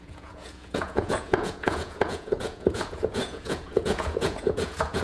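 Kitchen knife chopping green onions on a wooden cutting board: a run of quick, irregular taps that starts about half a second in.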